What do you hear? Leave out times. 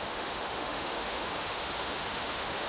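Steady wind on the microphone with dry reeds and grass rustling, a continuous rushing noise with low rumble underneath.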